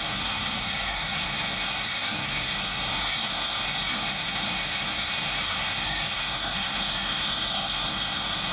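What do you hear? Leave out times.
Police helicopter running on the ground with its main rotor turning: a steady high turbine whine over the rotor noise, unchanging throughout.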